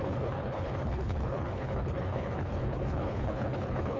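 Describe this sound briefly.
Steady engine and tyre noise of a car driving on an asphalt road, heard from inside the moving car as a continuous low rumble with a faint hum, and a few light clicks.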